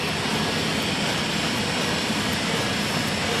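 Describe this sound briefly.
Roland Rekord four-colour sheet-fed offset press running, a steady, unbroken mechanical noise.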